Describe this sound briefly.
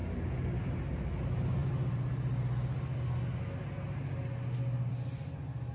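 A Metra commuter train's diesel locomotive running close by.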